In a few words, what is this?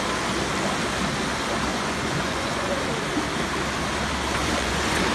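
stream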